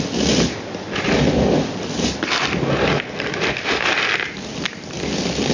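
Rustling, scraping and crackling of scenery materials and packaging being handled, in irregular bursts with a few sharp clicks.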